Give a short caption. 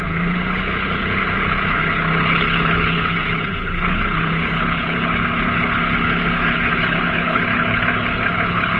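Mud motor running at steady throttle, pushing the boat, over a steady hiss.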